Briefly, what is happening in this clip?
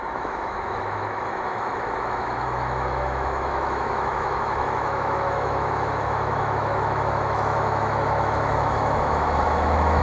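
JR Hokkaido KiHa 40 diesel railcar pulling away from the station, its diesel engine working as it accelerates.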